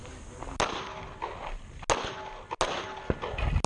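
A shot timer's start beep cuts off at the very start. Then a compact backup pistol fires four shots, spaced unevenly about a second apart, as the shooter engages targets in an IDPA stage.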